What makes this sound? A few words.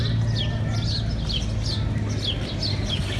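bird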